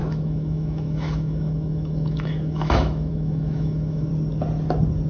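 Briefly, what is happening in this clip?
A cardboard sunglasses box is set down and moved about on a laminate countertop.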